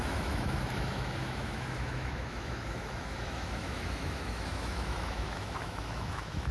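Street traffic passing: a steady rumble of car engines and tyres, with a low engine hum that fades out about two seconds in. There is a short knock near the end.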